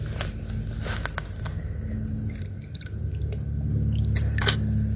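Scattered sharp crackling clicks from a thin plastic food tray handled and dipped in shallow muddy water, the loudest a cluster about four and a half seconds in, over a low steady rumble.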